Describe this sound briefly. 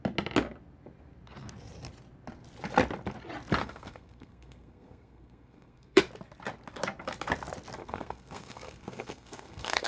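Plastic food packaging and a disposable plastic glove crinkling and rustling as a tray of raw pork is opened and handled, with sharp clicks and snips from kitchen scissors.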